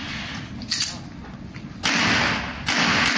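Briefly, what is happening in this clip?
Pistol shots fired in quick pairs and short strings, the way IPSC stages are shot, each with a brief echo.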